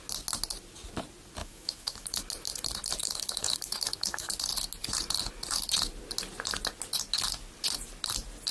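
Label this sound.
fingernails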